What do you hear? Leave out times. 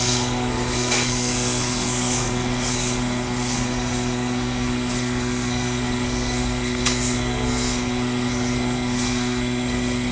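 Steady electrical hum inside a stopped Fukui Railway Fukubu Line tram car, with a low rumble underneath, the onboard equipment running while the car stands waiting.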